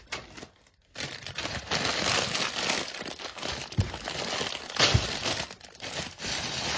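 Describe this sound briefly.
Plastic bags of Lego pieces being torn open and crinkled by hand, a long stretch of rustling and crackling, with a few sharp clicks of bricks landing on the table.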